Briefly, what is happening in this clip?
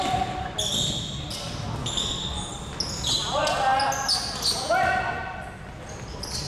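Indoor basketball game in an echoing sports hall: the ball bouncing on a wooden court amid players' feet, short high shoe squeaks, and players calling and shouting.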